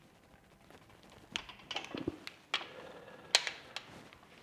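Torque wrench and socket on a main bearing cap bolt of a bare engine block: a few short, sharp metal clicks and knocks that begin about one and a half seconds in, the loudest near the end.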